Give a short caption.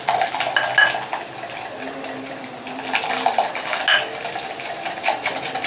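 A wire whisk clinking and ringing against a glass bowl as milk is poured in and whisked into an egg mixture.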